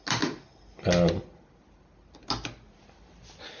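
Two sharp knocks or clicks, one just after the start and one about two and a half seconds in, the second followed by a couple of lighter ticks, with a man's short 'um' between them.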